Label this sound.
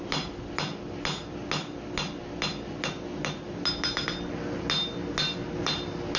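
hammer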